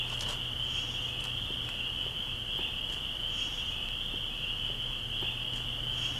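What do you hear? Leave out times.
A steady high-pitched chorus of calling insects, like crickets.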